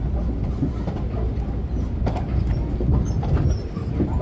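Boardwalk tram rolling along the wooden boardwalk, heard from on board: a steady low rumble with irregular knocks and rattles from the wheels running over the boards.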